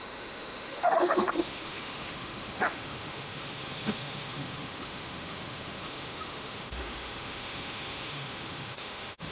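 A short, loud call from a fowl about half a second in, over a steady high-pitched hiss, with a couple of faint taps later.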